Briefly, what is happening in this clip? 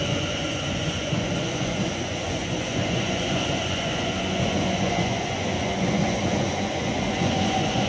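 South Western Railway Class 701 Arterio electric multiple unit pulling away from the platform.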